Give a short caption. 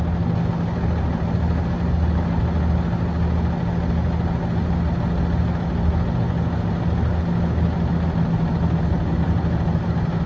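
2009 Peterbilt 335 dump truck's diesel engine idling steadily.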